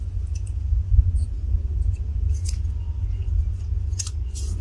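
Light metallic clicks and scrapes of AR-15 bolt carrier group parts being fitted back together, the firing pin going into the carrier, a handful of separate ticks over a steady low hum.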